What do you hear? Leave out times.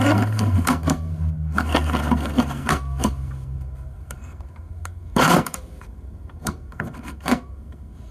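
Speed Graphic Pacemaker's cloth focal plane shutter being worked by hand. Its side key is turned and the curtain moves across the film opening, giving runs of sharp mechanical clicks and clacks.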